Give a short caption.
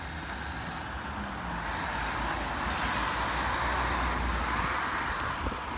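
Road traffic: a steady low rumble.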